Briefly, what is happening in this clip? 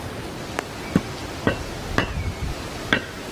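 Sticks of firewood knocked and snapped while being fed into a small campfire.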